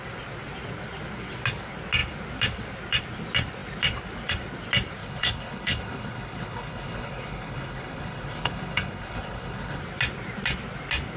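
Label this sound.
tool strikes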